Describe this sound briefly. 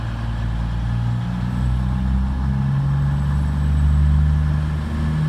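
Class 60 diesel locomotive's Mirrlees eight-cylinder engine working as it approaches at the head of a freight train.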